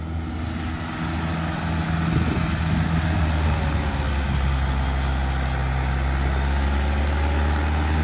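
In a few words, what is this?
tractor engine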